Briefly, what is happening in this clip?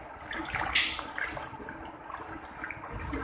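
Handheld salon shower sprayer running water over wet hair into a backwash basin while a hand works through the hair.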